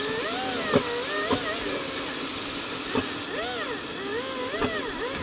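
Car driving, heard from inside: a steady road-noise hiss with a few sharp knocks, and a repeated rising-and-falling tone over it.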